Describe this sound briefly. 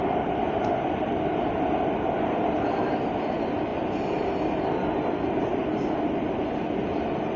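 Madrid Metro Line 12 train running through the tunnel between stations, a steady rumble of wheels on rail.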